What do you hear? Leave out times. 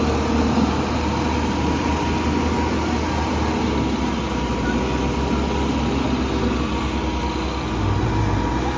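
Two diesel farm tractors, one a Massey Ferguson, running hard at full throttle under heavy load as they pull against each other in a tug-of-war, with rear tyres spinning and digging into the dirt. The engine noise is steady and loud throughout.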